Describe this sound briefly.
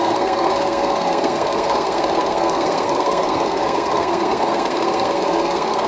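16mm film projector running steadily.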